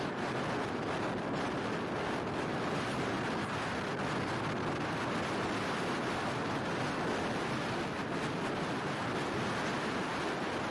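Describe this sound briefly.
Loud, steady wind rush over the microphone of a phone carried on a moving scooter, mixed with the scooter's running and road noise.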